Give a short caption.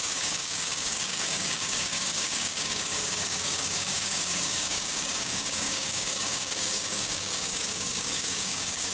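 Marinated chicken pieces deep-frying in hot oil, a dense steady sizzle that starts abruptly as the pieces go into the oil and eases slowly over the following half minute.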